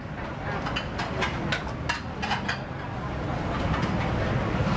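Busy street-market ambience: several sharp metallic clinks of ladles and dishes against metal cooking pots at a food stall, over a low traffic rumble that grows louder in the second half as a vehicle passes.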